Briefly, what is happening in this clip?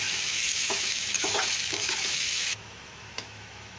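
Sliced onions sizzling in hot oil in a karahi while a metal spatula stirs them, scraping the pan in several short strokes; the onions are being fried until light brown.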